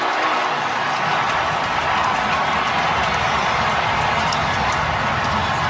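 Stadium crowd cheering steadily after a touchdown.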